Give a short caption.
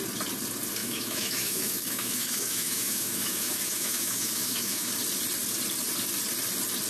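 Oil sizzling steadily in frying pans as a Korean green-onion pancake with squid fries, with a few light clicks of a spatula.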